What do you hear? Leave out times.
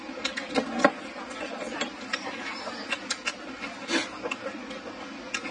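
Close-up eating sounds: chewing and slurping a mouthful of rice and stir-fried pork liver, with many small clicks.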